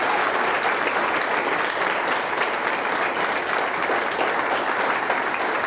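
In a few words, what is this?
applause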